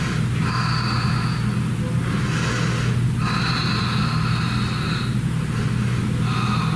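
A person's slow, audible breathing while holding a yoga pose: four long breaths in and out, each lasting a second or two. A steady low hum sits underneath.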